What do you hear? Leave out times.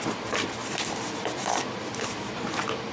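A paper card being opened and handled: light rustling with a scatter of soft clicks and taps at irregular intervals.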